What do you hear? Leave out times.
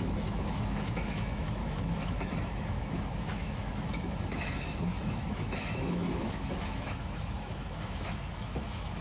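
Diesel-hauled passenger mail train rolling past and away: a steady rumble of wheels on rails with clickety-clack from the rail joints.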